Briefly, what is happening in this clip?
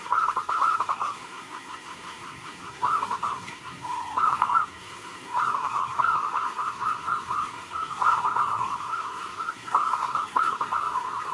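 Zebra dove (perkutut) cooing over and over.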